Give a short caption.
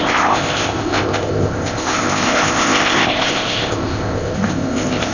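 Bissell upright vacuum running over a shag rug, sucking up deflated balloons, rubber bands and small plastic beads with a dense crackling, rattling crunch that swells and eases in waves, over the steady hum of the motor.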